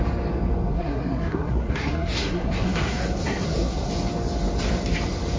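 Whiteboard eraser rubbing across a whiteboard in several short strokes, starting about two seconds in, faint over a steady low room hum.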